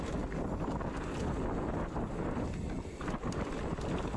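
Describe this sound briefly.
Wind rushing over a handlebar-mounted action camera's microphone as a downhill mountain bike rolls fast down a dirt trail, over a steady rumble of knobby tyres on dirt and a continuous light rattle of the bike over rocks and roots.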